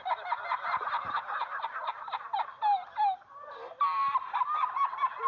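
A man laughing hard: a high-pitched laugh in rapid, breathless runs, which eases briefly about three and a half seconds in and then picks up again.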